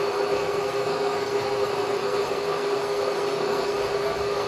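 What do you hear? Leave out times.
Bridgeport J-head milling machine running steadily with its boring head under power feed, taking a light finish cut in a bored hole. A constant hum with one strong steady tone, unchanging throughout.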